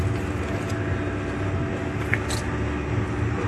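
Steady low hum, with a couple of faint metallic clicks about two seconds in as a feeler gauge is worked between the valve stem and rocker arm of an air-cooled VW engine while checking valve lash, which is loose.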